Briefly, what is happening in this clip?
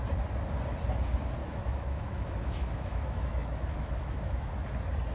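Steady low rumble of outdoor background noise, with honeybees buzzing from the opened hive and the bee-covered frames.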